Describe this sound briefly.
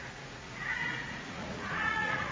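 A faint, distant high-pitched human voice in a few short wavering phrases.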